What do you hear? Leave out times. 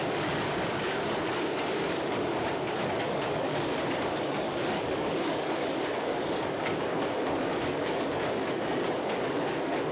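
Passenger train running at speed across a steel truss bridge, heard from an open coach doorway.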